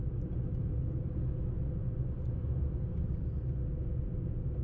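Steady engine and road rumble inside the cabin of a Fiat Panda while it is driven, with a low drone and a steady hum.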